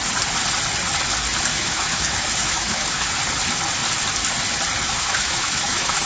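Water of the Barcaccia fountain at the foot of the Spanish Steps splashing into its stone basin: a steady, even hiss.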